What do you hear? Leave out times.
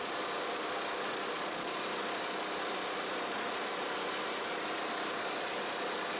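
The small engine of an AP1 riding pesticide sprayer running steadily while the machine drives along crop rows spraying, heard close up from the operator's seat.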